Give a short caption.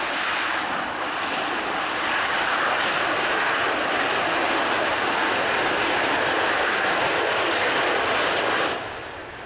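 Several F-4EJ Kai Phantom IIs' J79 turbojet engines roaring on the runway.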